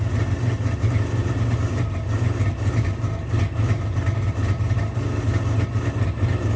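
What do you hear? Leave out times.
Kawasaki STX-R 1200's two-stroke triple engine, just fired up and running steadily at idle on its stand out of the water, with no revving.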